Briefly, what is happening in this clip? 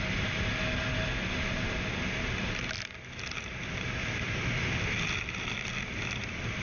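Thirty-foot jet boat running at speed: a steady engine and water-jet drone under loud rushing wind and spray.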